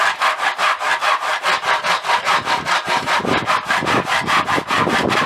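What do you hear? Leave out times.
Hand saw cutting through a wooden board in a plastic miter box, steady back-and-forth strokes at a brisk, even rhythm.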